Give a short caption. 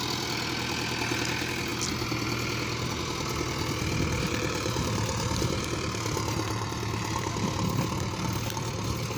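JCB 3DX backhoe loader's diesel engine running steadily while it digs and loads soil.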